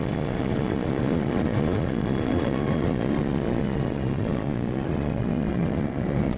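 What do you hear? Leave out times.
Cabin noise of an Airbus A330-300 landing and rolling out on a wet runway: a steady deep rumble from the engines and rolling.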